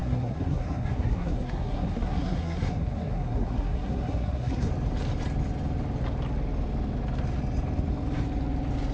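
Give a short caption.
Fishing boat's engine running steadily, with short knocks and clatter from crab traps being handled on deck.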